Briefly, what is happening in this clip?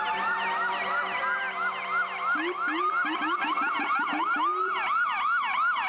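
Several emergency-vehicle sirens from passing fire apparatus sound at once, overlapping fast yelps with slow rising-and-falling wails.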